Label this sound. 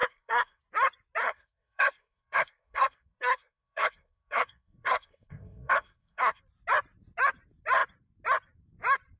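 dog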